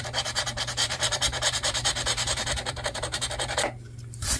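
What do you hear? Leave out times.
Scratch-off lottery ticket being scraped with a handheld scratcher tool.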